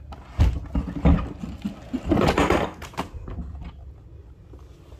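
Hands rummaging inside a sewing machine's carrying case, knocking against the machine and case. A few sharp knocks in the first second and a half, then a second of scraping and rustling between about two and three seconds in.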